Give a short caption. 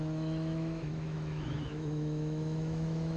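Kawasaki Z900RS's 948 cc inline-four engine running steadily while riding, over a steady rush of wind.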